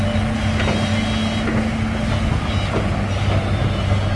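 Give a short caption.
Crawler excavator's diesel engine running steadily while it works, with a few short knocks.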